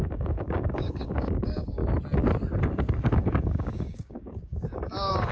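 Wind buffeting the microphone as a loud low rumble, with a short voice near the end.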